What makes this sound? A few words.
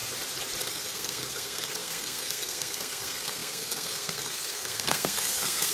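frying food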